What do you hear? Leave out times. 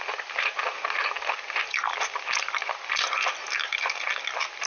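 Close-miked chewing and lip-smacking of mouthfuls of rice bibimbap, mixed with a plastic spoon scraping and clinking against a stoneware bowl.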